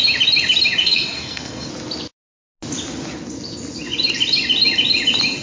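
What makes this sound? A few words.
songbird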